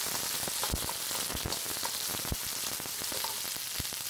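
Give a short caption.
Green capsicum and garlic sizzling in hot oil in a wok, with a steady hiss.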